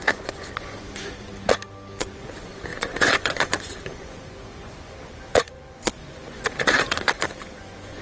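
Sharp snapping shots from a Tokyo Marui VSR-10 G-Spec spring bolt-action airsoft sniper rifle: two pairs of single cracks about half a second apart, a third of the way and two thirds of the way in, with clusters of quicker clicks and rattles in between.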